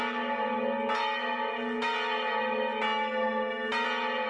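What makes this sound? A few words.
church bell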